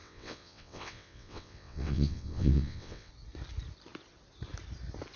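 Footsteps walking along a paved lane, about two steps a second, with a low rumble on the microphone swelling about one and a half to two and a half seconds in.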